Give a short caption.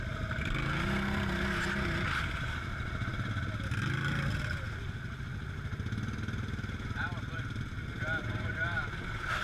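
Off-road engines of a side-by-side UTV and nearby ATVs running in a mud hole, a steady engine drone with a few short rises in pitch.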